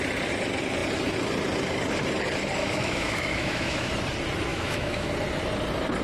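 Jeep Compass running at a steady idle. Near the end the driver's door handle is pulled and the latch opens with two sharp clicks, the second louder and ringing briefly.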